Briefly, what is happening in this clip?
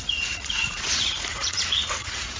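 Footsteps and rustling through grass over a low wind rumble on the microphone.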